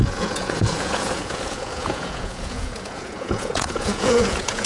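Electric dirt bike riding a rough trail: a thin buzzing whine over a steady rush of noise, with a few sharp knocks and clunks, the loudest about a second in and another near four seconds.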